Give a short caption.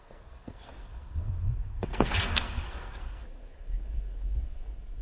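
Trampoline mat and springs under a person bouncing and landing: a low rumble of the mat.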